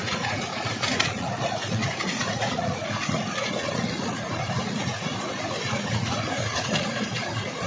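Shallow stream running over rocks, a steady rush of water. A couple of brief crinkles come from a plastic spice packet being shaken out, about half a second in and near the end.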